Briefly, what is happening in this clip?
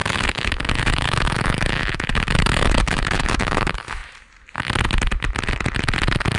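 Leather gloves rubbed and worked against each other right at a binaural microphone, with a dense crackling rustle.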